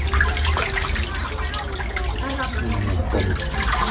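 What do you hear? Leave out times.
Shallow muddy water splashing and sloshing as a hand gropes among a mass of fish crowded in a small concrete pit, with many quick irregular splashes.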